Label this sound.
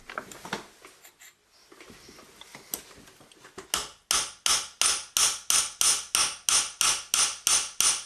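hammer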